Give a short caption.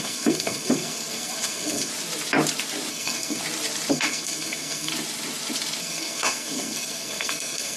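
Tempeh and seafood stir-frying in a frying pan: a steady sizzle.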